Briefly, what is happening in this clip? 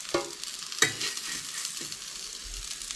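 Mackerel pieces sizzling in oil on a hot iron griddle over a wood fire. A metal spatula scrapes and clinks against the griddle now and then as the fried pieces are lifted off, the loudest scrape coming late on.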